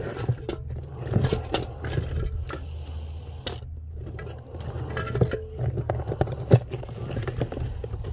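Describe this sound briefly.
Close handling noise of hard plastic toys: a toy horse and figures turned and rubbed in the hands right at the microphone, making an irregular run of scrapes, clicks and knocks over a low rumble.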